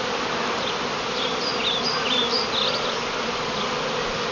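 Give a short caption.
Steady buzzing hum of a large honey bee colony stirred up while it is cut out of a wall void.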